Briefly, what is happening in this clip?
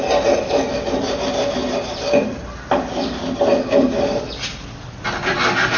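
Hand-held abrasive stone scraping over hardened cement, rubbed in repeated spells of strokes with short pauses between them, grinding down rough, bumpy spots on the surface.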